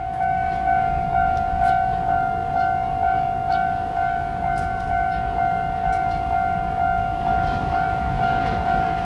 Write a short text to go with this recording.
Traffic sound, The train runs through, Next to the tracks, Zoom H2n MS+XY +Spatial audio